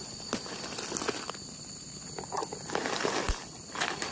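Footsteps on dry leaf litter, with two sharp snaps, one about half a second in and one near the end. A steady high insect buzz runs underneath.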